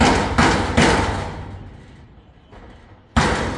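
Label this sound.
hammer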